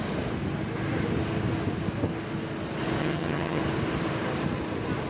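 Wind rushing over the microphone of a moving motorbike, with the engine running and road traffic noise underneath.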